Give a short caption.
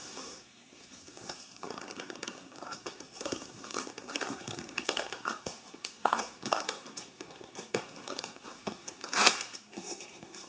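A cardboard box being opened by hand: flaps scraping and tapping, with paper and plastic wrapping rustling and crinkling in irregular handling sounds.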